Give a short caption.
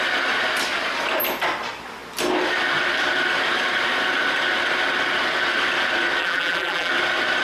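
Victor metal lathe running steadily with a high whine while it takes a finishing pass on power feed along a drill-rod part.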